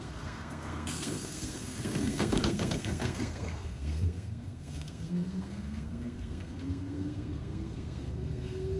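Compressed air hissing out of the ZiU-682G trolleybus's pneumatic door drive as the folding doors close, with a few knocks of the door leaves. Then the DK-213 traction motor starts a steadily rising whine as the trolleybus pulls away from the stop.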